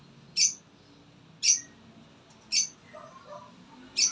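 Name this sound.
bird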